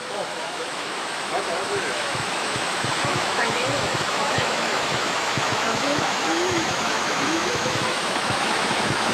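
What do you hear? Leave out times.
Steady rushing hiss of water, even and unbroken.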